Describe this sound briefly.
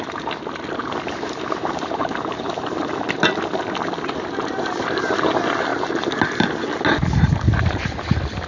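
Chicken and tomato gravy bubbling at a rolling boil in a large metal pot, with a few sharp clinks of a metal spatula against the pot as the chicken is stirred.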